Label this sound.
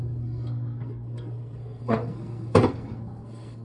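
lighter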